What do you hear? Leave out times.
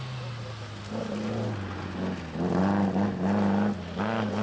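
Lotus Elan's twin-cam four-cylinder engine revving up and down as the car accelerates and slows between cones, in several long rising and falling sweeps of pitch.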